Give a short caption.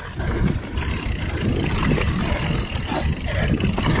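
Mountain bike riding over dirt singletrack, heard from a chest-mounted action camera: a continuous uneven rumble of tyres and wind on the microphone, with scattered knocks and rattles from the bike over bumps.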